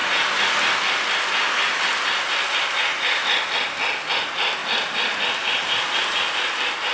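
Lionel LionChief Hogwarts Express O-gauge model steam locomotive running around its track, its onboard sound playing a steam-chuff hiss that pulses about four to five times a second.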